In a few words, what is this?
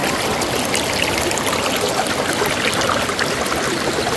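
stream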